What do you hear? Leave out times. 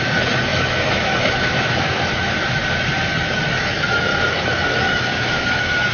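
Small motor running steadily, with a thin high whine over a constant hiss.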